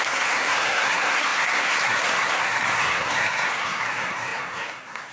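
Applause from a large seated audience, steady and then fading away near the end.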